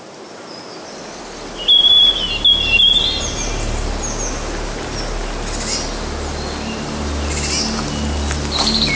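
Outdoor ambience fading in: birds chirping, loudest about one and a half to two and a half seconds in and again near the end, over a low steady hum that grows stronger in the second half.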